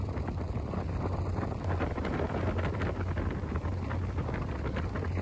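A ferry's engine droning with a steady low hum, with wind buffeting the microphone.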